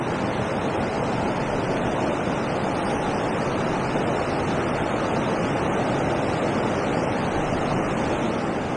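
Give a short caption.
Steady rush of water pouring over a river weir, mixed with wind.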